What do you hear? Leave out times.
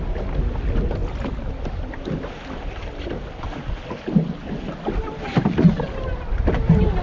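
Wind buffeting the microphone over waves lapping against a fishing boat's hull, with a few knocks on the boat.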